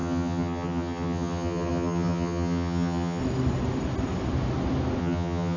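Taiwan Railways EMU800 electric multiple unit at the platform, its equipment humming steadily, with a faint high whine about midway.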